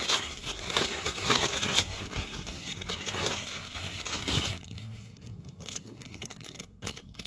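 Tissue paper crinkling and rustling as it is unwrapped, dying down about four and a half seconds in to a few faint crinkles from a small plastic zip bag being handled.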